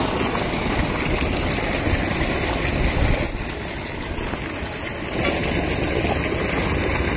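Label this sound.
water splashing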